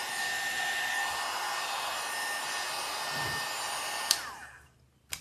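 Small 300 W electric hot air gun running, a steady rush of air with a thin fan whine. A little past four seconds in it is switched off with a click, and the fan winds down with a falling whine. A second click comes near the end.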